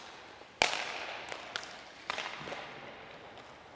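Ice hockey shot at a goalie: one sharp crack of stick on puck and puck on gear about a second in, ringing in the arena, followed by a few lighter knocks of puck and stick on the ice.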